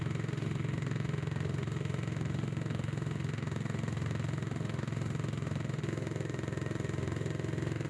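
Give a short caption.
Engine of a wooden outrigger fishing boat (bangka) running steadily under way, an even drone that holds without change, with spray and water noise mixed in.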